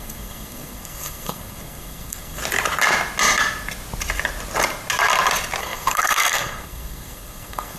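A small metal manicure tool scratching and clicking at a baby monkey's fingernails, in three short scratchy bursts with a couple of sharp clicks about two and a half seconds in.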